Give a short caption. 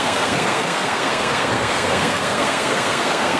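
Small ocean waves breaking and washing up a sandy beach: a steady rushing surf that ebbs briefly now and then.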